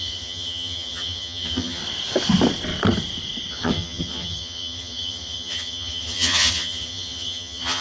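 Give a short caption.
Night insects chirping in a steady chorus, with intermittent clunks and plastic rustling as a cooler is rummaged through and a bagged package is set on a truck tailgate.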